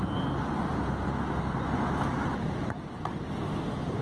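Two sharp thuds of a football, about a third of a second apart, roughly three seconds in, over a steady outdoor background rumble.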